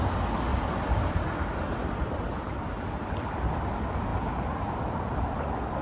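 Steady outdoor city-street ambience: a low, even rumble of road traffic with a noisy hiss over it, and no distinct single event.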